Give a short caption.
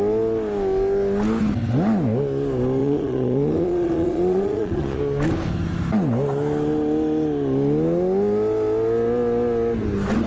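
Motorcycle engine revving again and again for wheelies.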